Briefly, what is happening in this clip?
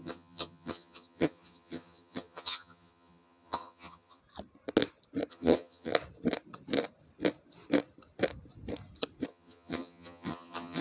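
Close-up biting and crunching of a hard item held at the mouth: irregular sharp crunches in quick clusters, with chewing in between and a few short pauses.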